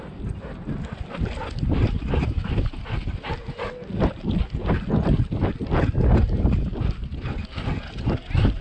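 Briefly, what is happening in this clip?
Husky moving about with an action camera strapped to her back: a quick, continuous run of footfall knocks and harness jostling right on the microphone, over a low rumble.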